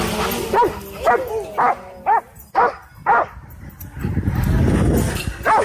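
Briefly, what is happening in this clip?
Dogs barking excitedly at a drone hovering overhead.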